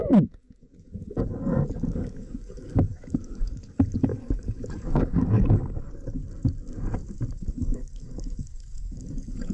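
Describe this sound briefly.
Muffled underwater sound from the camera housing: water rushing and gurgling, with frequent knocks and clatters as the speared fish, shaft and spear gun are handled.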